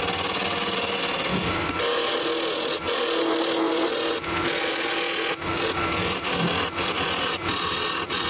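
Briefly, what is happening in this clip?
Clicks and knocks as a workpiece is handled and fitted onto a wood lathe.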